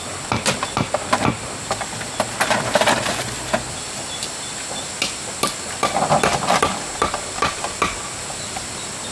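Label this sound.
hand tool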